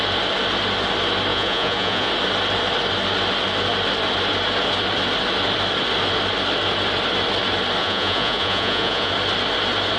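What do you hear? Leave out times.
Electric peanut butter grinding mill running steadily under load as it grinds roasted peanuts into smooth paste: an even machine hum with a bright high hiss, unchanging throughout.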